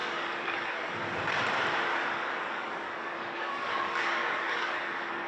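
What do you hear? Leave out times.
Ice hockey play in a rink: skates scraping on the ice and sharp knocks of sticks and puck.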